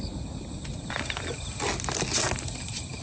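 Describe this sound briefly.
Plastic vacuum-pack film crinkling and rustling in several short bursts as split-open dried saury are pulled out of the bag.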